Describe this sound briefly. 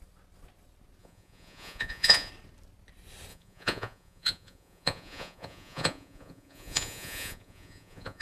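DeWalt cold-cut chop saw with a carbide blade cutting through 6061 aluminium extrusion.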